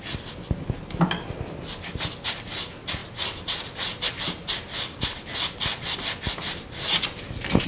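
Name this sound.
hand sanding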